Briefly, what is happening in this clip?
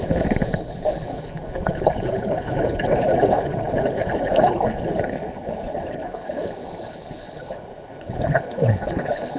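Scuba diver breathing through a regulator, heard underwater: a short hiss on each inhale.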